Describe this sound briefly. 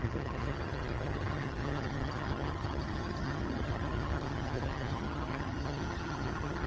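1983 GMC 6500 grain truck's gasoline engine idling steadily.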